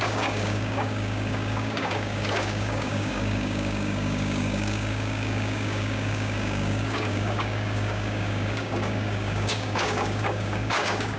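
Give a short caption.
Doosan DX55W wheeled excavator's diesel engine running with a steady drone while the machine works, with scattered knocks and clatter as the bucket digs into soil and brick rubble.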